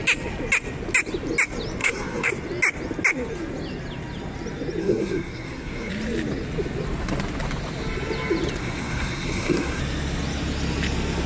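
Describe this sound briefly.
Pigeons cooing, low and repeated.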